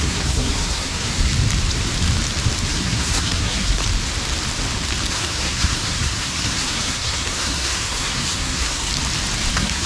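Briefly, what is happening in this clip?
Steady heavy rain falling.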